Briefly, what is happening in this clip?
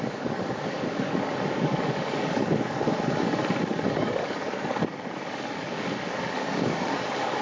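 Westland Sea King helicopter hovering, its rotor and twin turboshaft engines running steadily.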